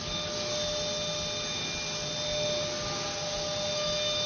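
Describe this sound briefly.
DATRON CNC milling machine running: a steady high-speed spindle whine over a constant hiss of spray coolant, while the part is indexed on the tilting rotary axis.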